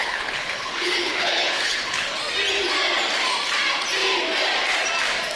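A basketball being dribbled on a hardwood gym court, under low crowd chatter and players' voices.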